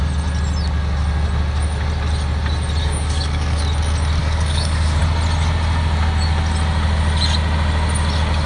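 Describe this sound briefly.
Komatsu D53A crawler bulldozer's diesel engine running with a steady low drone as the dozer moves over dirt, its steel tracks giving a wavering high-pitched squeal and some clanks.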